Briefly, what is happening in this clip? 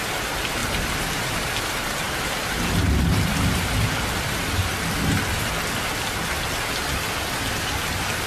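Heavy rain pouring steadily.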